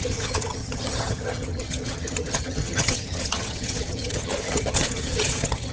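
Plastic shrink wrap on a trading-card box crinkling and tearing as the box is unwrapped and handled, with a sharper click about four and a half seconds in.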